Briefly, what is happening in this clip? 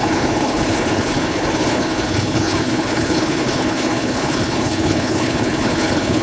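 Brake flush machine's pump running with a steady, unchanging hum as it pushes new brake fluid through the system.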